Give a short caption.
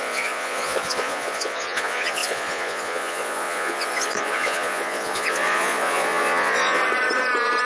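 Rustling and light clicks of a nylon camping tent and its pole sections being handled.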